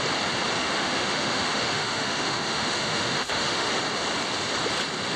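Class III whitewater rapid rushing over and around rocks: a loud, steady wash of white water, heard close up.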